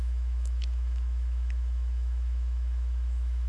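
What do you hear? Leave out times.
Steady low electrical hum.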